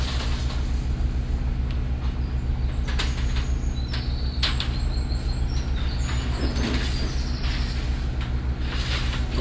cologne, soundmap, stadtgarten, kühlwagen - cologne, soundmap, stadtgarten, kühlwagen
soundmap: köln/ nrw
kuehlwagen für getränke beim ausladen, brummen des generators, rollen, scheppern der kästen, passanten, morgens
project: social ambiences/ listen to the people - in & outdoor nearfield recordings
projekt klang raum garten
venloerstr, stadtgarten, einfahrt, 9 June 2008, ~17:00